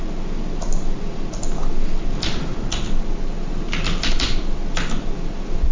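Typing on a computer keyboard: scattered single keystrokes, with a quick run of several around three and a half seconds in.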